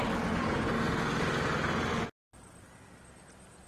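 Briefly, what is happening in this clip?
Running noise of a moving vehicle with wind on the microphone: a loud, even rush over a low hum, with a few sharp knocks.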